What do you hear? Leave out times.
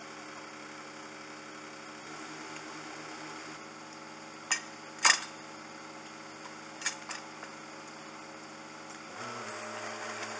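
Engines of rail track machinery running steadily, a low hum that jumps abruptly in pitch several times.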